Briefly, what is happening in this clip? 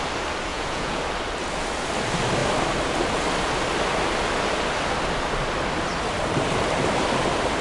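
Steady rushing noise of surf washing in, like an ocean-waves ambience track, swelling and easing gently.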